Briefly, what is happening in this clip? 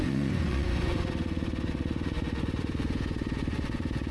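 Dirt bike engine running while riding. The engine note falls and climbs again several times as the throttle is rolled off and on through the ride.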